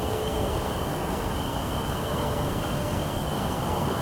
Mijas, Prowincja Malaga, Hiszpania - Night in Mijas
Late night in Mijas, with crickets and nearby highway as the leads. Recorded with Zoom H2n.